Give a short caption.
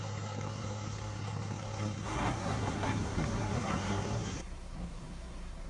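Heavy vehicle engine running at a steady low hum.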